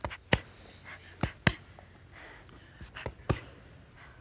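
Fists punching hanging punching bags: about seven sharp thuds, several in quick pairs.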